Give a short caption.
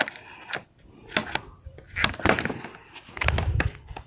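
Plastic and cardboard toy packaging being pulled, torn and crinkled by hand in irregular stop-start bursts.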